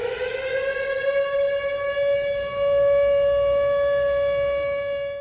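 Siren winding up: a loud rising tone that levels off to a steady pitch, holds for several seconds, then stops near the end.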